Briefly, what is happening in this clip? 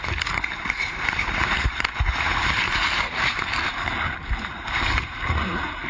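Loud rustling hiss of a camera being handled and pushed through lakeside plants, with scattered low knocks.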